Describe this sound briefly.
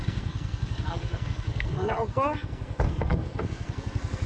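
An ATV engine running steadily with a rapid, even pulsing chug, heard from on board the vehicle.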